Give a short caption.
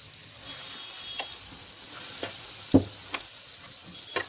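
Banana dough balls deep-frying in hot oil in a kadai on a low flame: a steady sizzle.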